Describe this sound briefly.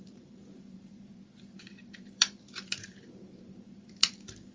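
A bar of dry soap being cut with a snap-off utility knife blade and broken apart, giving a few sharp cracks and crunches.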